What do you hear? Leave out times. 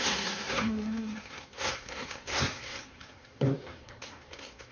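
Thin plastic bag crinkling and rustling as it is worked off a boxed computer speaker by hand, with a few sharper crackles and light knocks along the way.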